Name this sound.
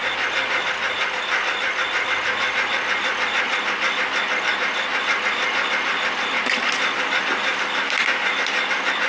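machine hum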